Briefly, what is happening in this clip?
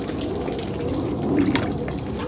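Rainwater dripping and trickling steadily, with a few louder drips or small splashes scattered through.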